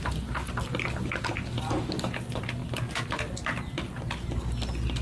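Chopsticks clicking and scraping against thin plastic bowls while noodles are slurped and chewed: a scatter of small, irregular clicks.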